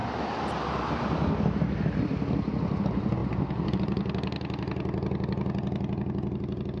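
An engine running steadily with a fast, even pulse. It starts abruptly at the beginning and holds a steady pitch throughout.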